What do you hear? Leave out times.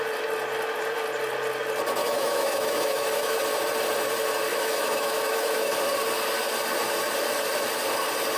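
Sieg SC3 mini lathe running with a steady motor whine while a carbide insert tool skims the diameter of a flywheel held on an arbor.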